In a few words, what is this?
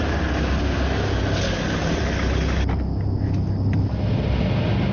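car engine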